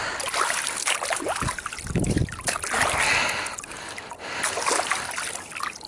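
Water splashing and trickling while a perch is handled and rinsed, with scattered small clicks and knocks and a short low rumble a couple of seconds in.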